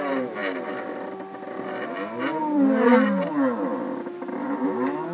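Stepper motors of a small CNC pen plotter whining as its axes move together. Several pitches glide up and down and cross one another as the pen traces curved letter outlines.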